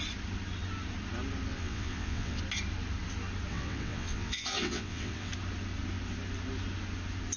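A metal spoon clinks against a steel pot and counter as sauce is scooped and spread, in a few sharp clinks with the loudest cluster about four and a half seconds in. A steady low hum runs underneath.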